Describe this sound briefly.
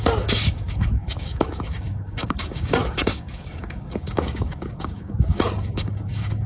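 Tennis ball struck by a racket in a hard-court forehand rally.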